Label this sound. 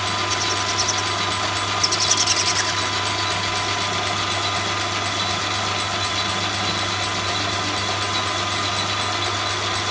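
lathe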